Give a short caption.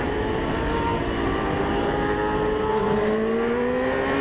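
Motorcycle engine heard from the bike itself at speed, with wind rush over the microphone.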